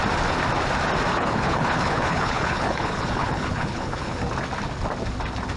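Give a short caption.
Loose rock and rubble sliding and tumbling down a rock pile as an excavator bucket breaks into it, a dense rattling rush that slowly fades.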